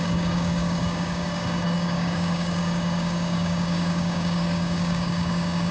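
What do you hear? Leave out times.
Volvo VE7 6.7-litre inline-six turbo diesel idling steadily with an even hum.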